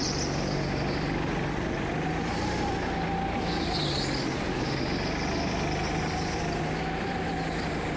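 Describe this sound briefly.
Go-kart engine running hard, heard close up from the driver's seat, steady and loud with its pitch rising and falling slightly as the kart goes round the track.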